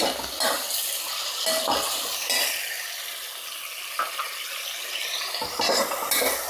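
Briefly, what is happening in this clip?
Tomatoes and onions sizzling in oil in a metal pot while a steel spoon stirs them, with a steady frying hiss under sharp clinks and scrapes of the spoon against the pot.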